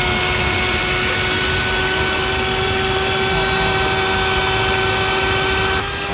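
Electric stand mixer running at a steady speed, its motor giving a constant whine while the beater churns eggs in a steel bowl, whipping them into a froth for a fluffy omelette. The sound steps down slightly about six seconds in.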